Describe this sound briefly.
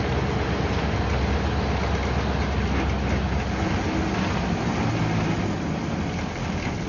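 Isuzu Cubic KC-LV380L city bus's V8 diesel engine heard from inside the cabin, running with road noise as the bus slows.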